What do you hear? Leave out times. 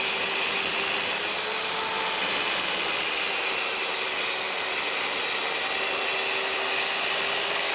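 Plunge-cut track saw running along its guide rail, cutting plywood, with a steady motor whine.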